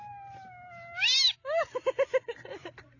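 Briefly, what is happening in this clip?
Kitten meowing repeatedly.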